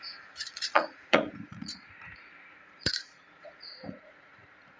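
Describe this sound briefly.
Scattered light metallic clinks and taps as a metal rod turns whole brinjals on the steel pan support of a gas stove, over the faint hiss of the burner flame.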